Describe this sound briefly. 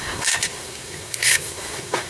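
Gun-handling noise.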